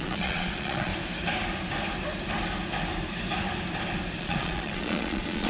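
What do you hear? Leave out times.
Sugar-mill steam locomotive at work: a steady, loud rumble and hiss.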